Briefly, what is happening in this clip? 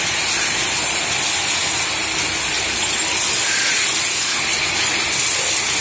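Belt-driven lathes running while tools are held against spinning aluminium pots: a loud, steady hiss of metal being worked over a low machine hum.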